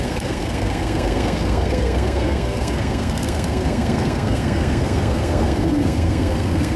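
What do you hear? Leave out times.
Busy roadside ambience: a steady low rumble of passing or idling vehicles under continuous background chatter, with a few sharp knocks of a knife on a wooden cutting table as tuna is cut.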